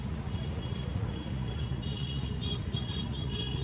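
Outdoor background noise: a steady low rumble with faint, intermittent high-pitched chirping above it that comes more often in the second half.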